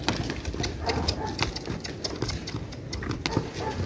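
Horse's hooves stepping and scuffing on stony dirt as it prances on a lead, a string of irregular small knocks.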